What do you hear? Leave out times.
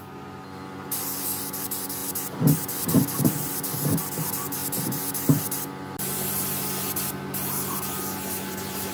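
Compressed-air spray gun hissing in four stretches with short breaks between, as a wood finish is sprayed onto a carved wooden vase.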